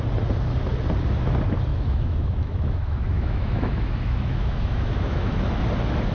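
Subaru WRX driving over a snow-packed course: a steady, dense rush of engine, tyres on snow and wind on the microphone, heaviest in the low end, with no distinct revs or impacts.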